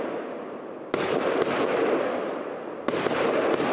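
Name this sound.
fireworks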